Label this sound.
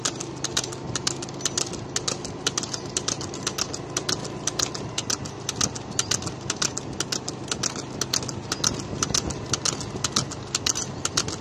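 vehicle engine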